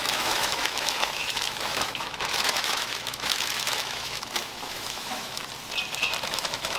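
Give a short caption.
Food-prep handling sounds.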